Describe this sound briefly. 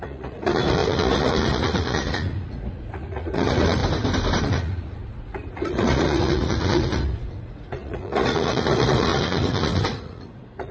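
Intermodal freight cars rolling past close by, steel wheels on rail.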